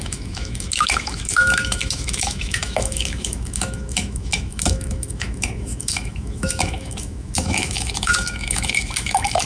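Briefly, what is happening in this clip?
A wire whisk stirring milk, egg and butter in a glass mixing bowl: liquid sloshing, with frequent small clinks of the whisk against the glass.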